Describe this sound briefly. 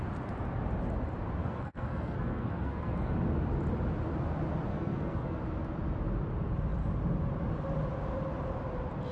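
Steady rumble of road traffic on the highway overpasses overhead.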